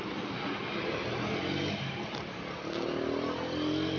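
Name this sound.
vehicle engine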